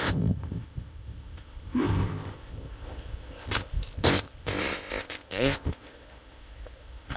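A horse passing gas in several short, rippling blasts as it rolls on its back in sand, with the noise of its body rubbing and thudding in the sand near the start.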